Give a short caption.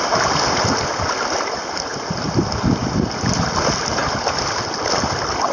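Sea swell surging and sloshing around rocks and a sea kayak's hull in a narrow rocky channel. The rushing and splashing water is uneven, swelling and easing.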